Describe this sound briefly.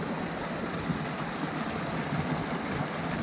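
Mountain stream flowing over boulders: a steady rushing wash of water.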